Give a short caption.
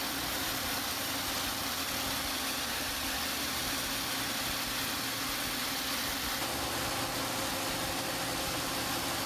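Truck-mounted high-pressure water-jet runway rubber and paint removal unit running steadily: the truck's engine and pump drone under a continuous hiss of water jets and vacuum recovery.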